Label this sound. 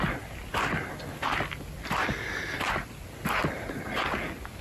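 footsteps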